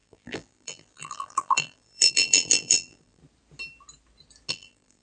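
Paintbrush rinsed in a glass jar of water, knocking against the glass between colours: a quick run of about five ringing clinks about two seconds in, with softer taps before it and one more clink near the end.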